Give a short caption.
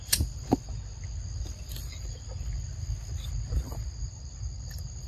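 Steady high-pitched drone of insects in two bands, with scattered short knocks and rustles.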